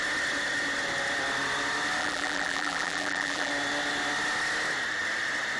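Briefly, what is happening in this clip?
Engine of an MV Agusta sidecar motorcycle, heard from a camera mounted on the outfit, running loud and steady under way over wind and road noise.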